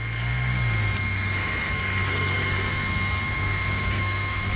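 A steady mechanical hum with a low drone that settles slightly lower in pitch about a second in, and a thin, steady high whine over it.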